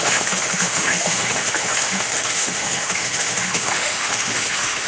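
Steady stream of water pouring from a pipe into a koi pond, splashing onto the surface.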